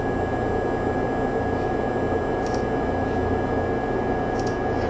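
A few faint computer mouse clicks, spaced a second or two apart, over steady low hiss and a faint high whine.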